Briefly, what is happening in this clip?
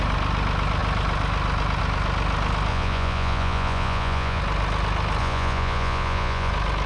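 Ford 3000 tractor's 2.9-litre three-cylinder diesel engine running steadily while pulling a two-furrow mounted plough through the soil.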